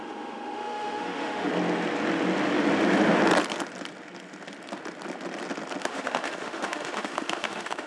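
Vitamix Explorian E310 blender running on a jarful of coffee, ice cream and ice: a steady motor whir that grows louder, then about three and a half seconds in it drops in level and turns to a dense crackling rattle until it stops near the end.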